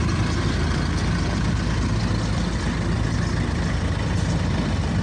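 Yellow school bus engine running with a steady low hum as the bus drives slowly and turns.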